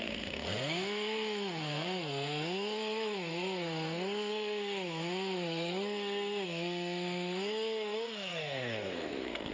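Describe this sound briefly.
Stihl chainsaw cutting into a tree trunk at high revs, its pitch wavering under the load of the cut.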